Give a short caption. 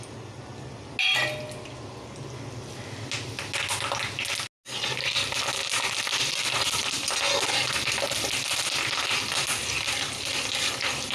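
Hot oil sizzling and crackling in a kadai as a tempering of peanuts, dal, mustard seeds, green chillies and curry leaves fries, with a metal spatula stirring and scraping against the pan. The sound breaks off abruptly several times.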